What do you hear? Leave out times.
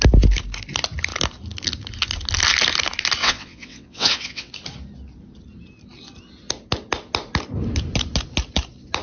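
Printed wrapper on a surprise-egg lollipop capsule crinkling and tearing as fingers peel it off. The crackling comes in several bursts with short pauses between.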